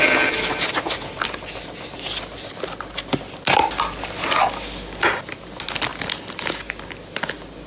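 Small kitchen handling noises: the lid of a plastic food container snaps sharply about three and a half seconds in, among soft crinkling of a plastic zip bag and light clicks.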